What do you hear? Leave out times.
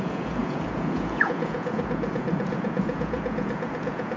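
Steady street traffic noise, with foil wrapping rustling as a burrito is unwrapped and bitten into.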